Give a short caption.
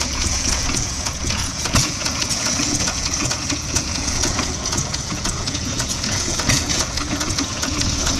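Antique single-cylinder stationary gas engine driving a piston water pump.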